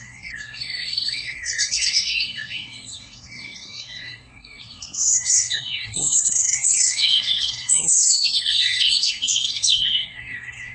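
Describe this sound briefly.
Common nightingale singing.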